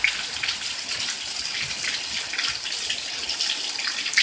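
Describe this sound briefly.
Steady rain: an even hiss dotted with many small drop ticks.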